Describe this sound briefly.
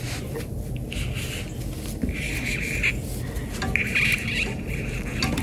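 Small metal clinks and clicks from a wire-mesh cord grip and its metal strain-relief connector being worked along an extension cord by gloved hands, scattered and irregular.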